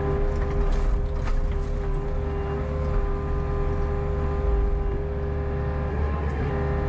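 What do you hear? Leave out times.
Hitachi ZX48U mini excavator running steadily while the boom and bucket dig at the bank: a constant diesel engine drone with steady whining tones over it.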